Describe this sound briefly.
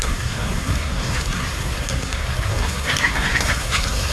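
Small fire of dry twig kindling crackling as it catches, with a few sharp pops.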